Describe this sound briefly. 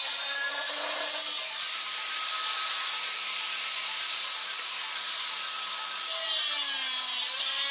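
Small corded angle grinder with a thin cutting disc cutting the outer lip off a new sheet-steel wheel-arch repair panel. It runs steadily and loudly.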